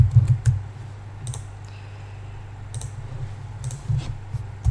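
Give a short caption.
Computer keyboard keys and mouse clicks picked up loudly by a microphone standing on the same desk. There are scattered light clicks.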